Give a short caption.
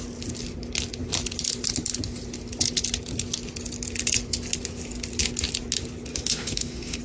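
Hands handling and posing a plastic S.H. Figuarts Thunder Gale action figure.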